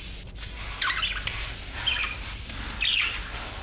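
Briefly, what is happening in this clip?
Budgerigars chirping softly.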